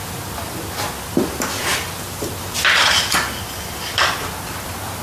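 Light metallic clinks and taps, a handful of short separate ones with a small cluster about three seconds in, as an adjustable screw jack under a handle is turned and metal parts are handled on a steel workbench.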